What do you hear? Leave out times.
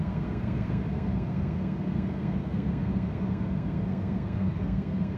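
Steady in-flight cabin noise of an Embraer ERJ-175LR jet: the even drone of its wing-mounted GE CF34-8E turbofans and the rushing air.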